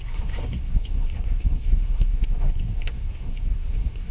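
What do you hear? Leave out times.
Low rumble of wind and water around a fishing boat on a boat-mounted action camera's microphone.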